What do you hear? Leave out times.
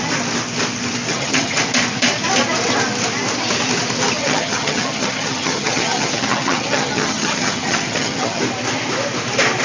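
Steady crackling sizzle of salt-cod batter fritters frying in a large pot of hot oil, under indistinct chatter of several voices.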